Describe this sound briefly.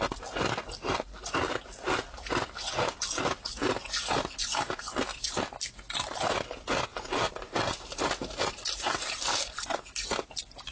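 Hard clear ice cubes crunched between the teeth, close-miked.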